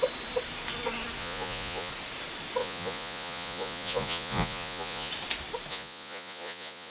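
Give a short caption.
Steady, high-pitched insect chorus of crickets or cicadas, two unbroken tones that hold throughout.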